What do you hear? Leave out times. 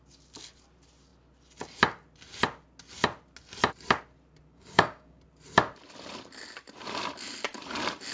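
Food preparation at a wooden cutting board.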